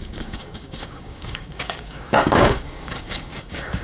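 Stiff bristle brush scrubbing over an RC buggy's plastic and metal chassis parts, with a run of light ticks and scrapes. About two and a half seconds in comes one louder clatter of parts knocking on the bench.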